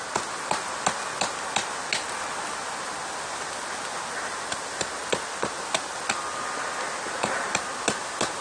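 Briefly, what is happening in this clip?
A knife blade chopping into a thin wooden stick.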